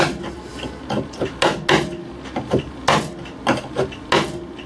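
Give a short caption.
Iron hammer striking a gouge to chop a round recess into a hardwood plane body. The strikes come in quick runs of three to six sharp blows, with short pauses between runs.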